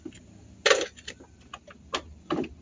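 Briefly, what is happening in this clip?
Clanks and clicks of metal rigging hardware as line-array speaker cabinets are pinned together.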